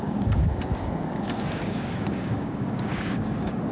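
A small plastic Lego ATV pushed by hand across a hard floor: a low rumble from its rolling wheels and the handling, with scattered light clicks.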